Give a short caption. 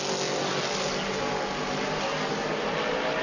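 Pro Cup stock car's V8 engine running at racing speed on a lap, its note falling and climbing again several times as the driver lifts for the corners and gets back on the throttle.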